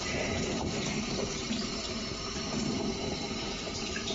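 Tap water running steadily into a stainless steel kitchen sink, with faint splashing around a wet puppy being bathed.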